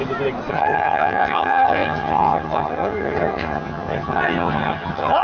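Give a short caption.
Men's voices calling and shouting across a football pitch during play.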